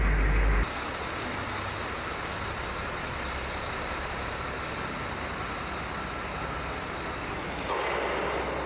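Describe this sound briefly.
Heavy military diesel trucks running and driving off a ship's ramp onto a quay.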